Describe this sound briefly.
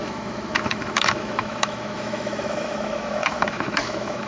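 Close handling noise.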